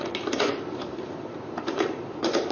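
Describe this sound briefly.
Metal clicks and knocks of a chrome handle holder being moved and fitted on a beauty machine's plastic housing, a string of irregular sharp clacks.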